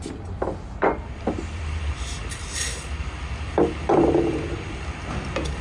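Crockery handled on a wooden table: a few light knocks, then a louder pair about three and a half seconds in, the second ringing briefly like a china saucer.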